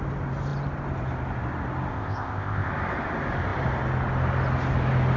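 Approaching passenger train: a rumble of wheels on rail that grows steadily louder, with a steady low hum underneath.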